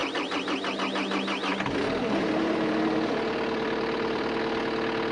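An engine being cranked with a warbling whine, catching about two seconds in with a rise in pitch, then running at a steady idle.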